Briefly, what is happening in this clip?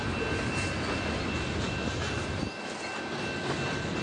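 Freight train cars rolling steadily past a level crossing, their wheels rumbling and clicking over the rails. A steady high-pitched tone sounds over the rumble throughout.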